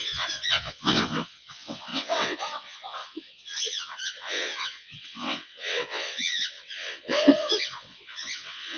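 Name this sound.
squeaky toy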